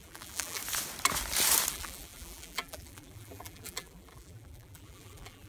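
Scattered small clicks and scraping from pliers and gloved hands working at the pins of a mini backhoe bucket's attachment, with a louder rustling scrape about one and a half seconds in.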